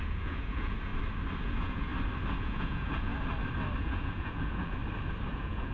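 Freight cars of a Norfolk Southern train rolling past: a steady rumble and clatter of steel wheels on the rails.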